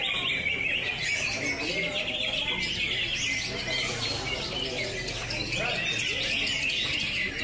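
Many caged greater green leafbirds (cucak hijau) singing at once, a dense, unbroken chatter of fast trills and chirps. People's voices murmur underneath.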